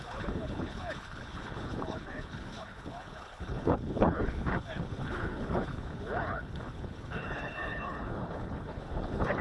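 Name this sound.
wind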